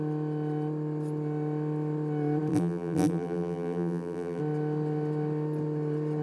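Kubota excavator's engine and hydraulics running at a steady speed, a constant humming drone, with a few sharp knocks now and then.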